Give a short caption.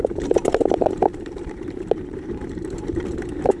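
Mountain bike rolling fast over a rough, rocky dirt trail: a steady low rolling hum with clusters of sharp knocks and rattles as the bike hits bumps and rocks.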